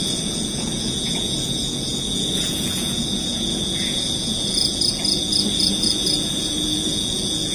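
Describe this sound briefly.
Night insect chorus: a steady, high-pitched trilling of several insects together.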